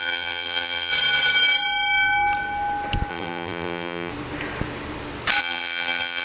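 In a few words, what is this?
alarm bell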